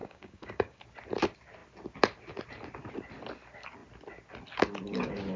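A person chewing sour candy close to the microphone: irregular wet mouth clicks and smacks. About four and a half seconds in, a steady hummed 'mmm' for about a second.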